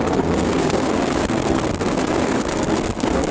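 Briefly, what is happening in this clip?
Plastic wheels of a Bobby-Car ride-on toy rolling fast down rough asphalt: a loud, steady rolling noise, with wind buffeting the microphone.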